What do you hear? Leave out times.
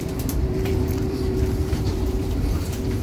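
Steady low rumble with a constant hum of aircraft and ground machinery, heard from inside an airport jet bridge.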